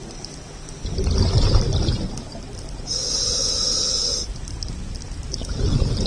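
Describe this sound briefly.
Scuba diver breathing through a regulator underwater.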